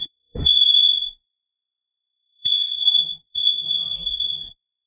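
Smoke alarm sounding its shrill, high single-tone beeps, set off by smoke from a toaster: four long beeps with a pause after the second, the last one longer, then it stops.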